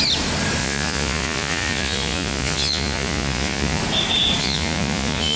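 A few short, high bird chirps, spaced irregularly, over a steady low background rumble.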